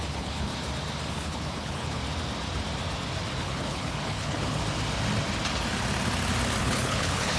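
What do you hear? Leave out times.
City traffic: a steady low rumble of idling and passing vehicle engines with road noise.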